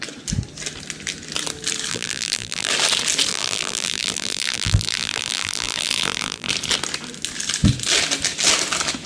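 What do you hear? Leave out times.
Foil baseball card pack wrappers being crinkled and torn open, with the cards handled, in irregular crackly bursts. A few soft knocks sound now and then.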